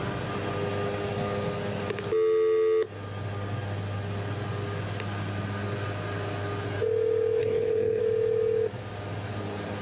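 Select Engineered Systems door-entry intercom call box ringing through its speaker, placing a call: a short, buzzy tone about two seconds in, then a longer steady ring lasting almost two seconds, over a steady low hum.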